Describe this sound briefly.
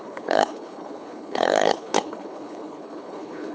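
Deer grunt call blown by a hunter to draw in a whitetail buck.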